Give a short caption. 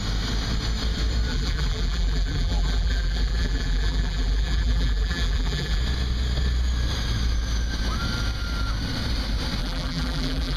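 Propeller aircraft's engine running steadily as the plane moves on the ground, heard from inside the cabin as a constant low hum.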